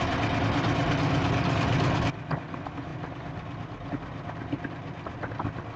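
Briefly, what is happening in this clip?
Sewing machine running and stitching through paper, with a fast, even patter of needle strokes.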